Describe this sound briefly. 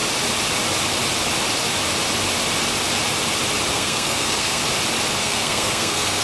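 Steady rain falling on pavement: an even, bright hiss with no separate drops or other events standing out.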